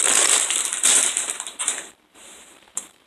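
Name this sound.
crinkling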